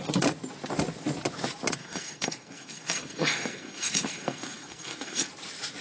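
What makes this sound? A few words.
handling noise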